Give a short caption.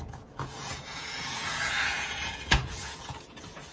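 Sliding paper trimmer cutting black cardstock: a rising scrape as the cutter is drawn along the sheet.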